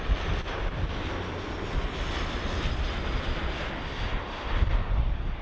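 An airliner's engines running loud and close, a broad rushing roar with a heavy, uneven low rumble that swells near the end.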